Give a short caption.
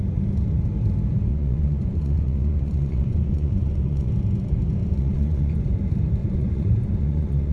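Steady cabin rumble of a Boeing 777-300ER taxiing, its GE90 engines running at low thrust with the airframe and wheels rolling, heard from a window seat beside the engine. A faint steady high tone runs under the rumble.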